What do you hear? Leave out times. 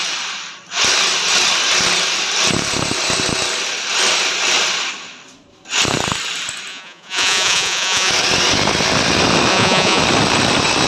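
Corded electric drill with a masonry bit boring into a plastered wall for a 10 mm wall fastener.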